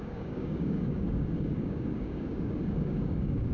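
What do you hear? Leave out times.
Wind buffeting the microphone in a steady low rumble, over the rush of water at a dam spillway.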